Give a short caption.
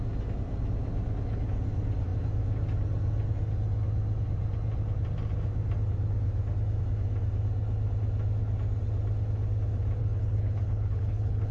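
Shunting locomotive U6's diesel engine idling steadily with a deep, constant hum, heard from inside its cab while it waits for clearance to shunt.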